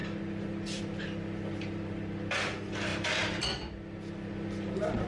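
Kitchen clatter of cookware and utensils being handled: a sharp clank about two and a half seconds in and two more knocks just after, over a steady low hum.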